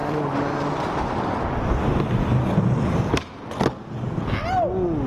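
Skateboard wheels rolling on concrete, then two sharp clacks of the board about half a second apart, followed near the end by a short call from a person that rises and falls in pitch.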